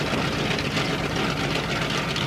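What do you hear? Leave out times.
Ilyushin Il-14T's left Shvetsov ASh-82T radial piston engine running steadily on a ground run, with a dense, rapid exhaust beat and no change in speed.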